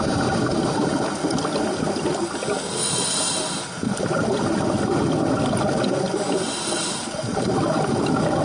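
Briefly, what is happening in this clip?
A scuba diver breathing through a regulator underwater.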